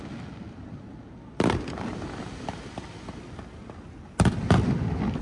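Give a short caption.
Aerial firework shells bursting in a display: a series of sharp booms, each trailing off in a long echo, with crackling bursts in between.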